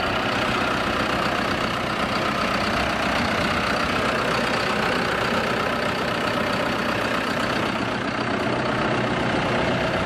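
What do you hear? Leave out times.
An engine running steadily.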